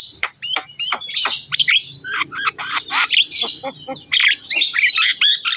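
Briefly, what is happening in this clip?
Javan myna (white-vented myna) singing: a long, varied run of harsh squawks, sharp clicks and whistled notes.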